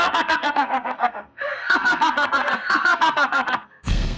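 A man's loud, wild, villainous laugh: rapid 'ha-ha-ha' pulses at about five a second, in two long runs with a brief break about one and a half seconds in. Near the end, a sudden loud boom that slowly dies away.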